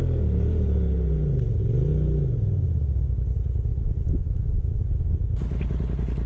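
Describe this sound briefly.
A side-by-side UTV engine.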